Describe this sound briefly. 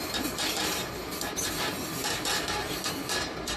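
Steel clutch plate and tools clinking and scraping as they are handled.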